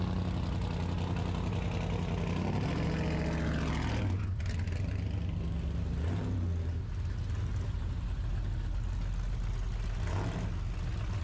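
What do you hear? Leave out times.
Pickup truck engine running as the truck pulls away.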